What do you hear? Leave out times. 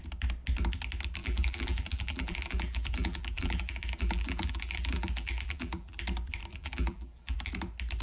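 Mode Sonnet mechanical keyboard, built on a carbon fiber plate in its stack mount with Glorious Panda tactile switches and PBTfans black-on-white keycaps, typed on continuously in a fast run of key clicks.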